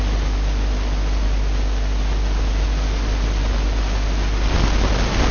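Steady recording hiss with a low electrical hum, the noise floor of the microphone. About four and a half seconds in, a louder rustling noise lasts for a little over a second.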